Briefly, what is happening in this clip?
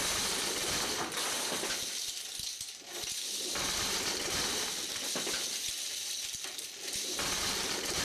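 Keychains poured out of cardboard boxes onto a wooden desk.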